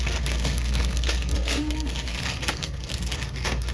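Clear plastic wrapper of a Foley catheter kit crinkling as the kit is handled and lifted out of it, in a run of irregular crackles over a steady low hum.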